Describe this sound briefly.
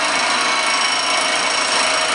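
Circa-1948 Gorton 8-1/2D vertical milling machine cutting an aluminum casting under table feed: a steady cutting hiss with several steady high whining tones, unbroken throughout.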